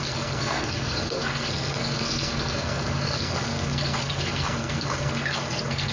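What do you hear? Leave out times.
Starch-battered chicken pieces deep-frying in hot oil, given a first fry to about 70% done: a steady sizzle and bubbling with scattered crackles, over a steady low hum.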